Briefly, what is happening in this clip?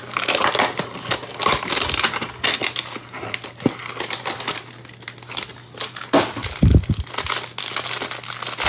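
Cardboard hanger box of trading cards being opened and the plastic wrapper around the stack of cards crinkled and torn off, in irregular crackles and rustles.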